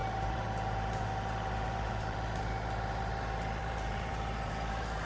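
Compact tractor's diesel engine running steadily as the tractor drives along, with a steady high whine that stops near the end.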